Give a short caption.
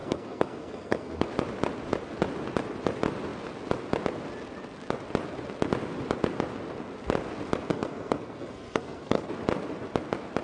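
Fireworks display.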